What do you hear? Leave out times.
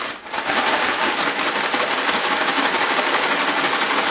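Plastic bag of romaine salad mix being shaken hard to toss the leaves with freshly squeezed lemon juice.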